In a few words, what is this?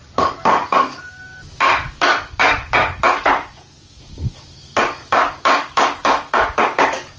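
hammer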